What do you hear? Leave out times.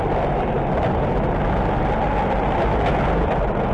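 Go-kart engine running loud and close, heard from onboard the kart as it drives the track.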